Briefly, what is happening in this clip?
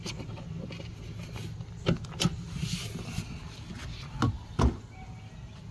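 Scattered light clicks and rattles of a portable fridge's wire basket and plastic divider being handled inside its plastic cabinet.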